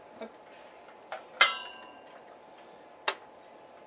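Handling noises from a presenter working a device at a lectern: a few sharp clicks and taps. About one and a half seconds in, one louder clink rings briefly.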